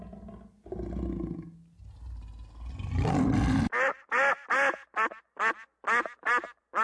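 A leopard's low, rough growling rumble swells and then cuts off about three and a half seconds in. A ruddy shelduck follows with about eight short nasal honking calls, a little over two a second.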